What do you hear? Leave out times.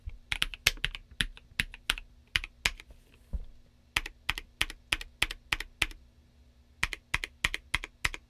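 Monsgeek M2 mechanical keyboard with lubed Kailh Cream linear switches and Akko MDA double-shot PBT keycaps being typed on.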